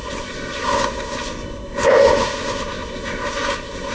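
A dog gives a single short bark about two seconds in.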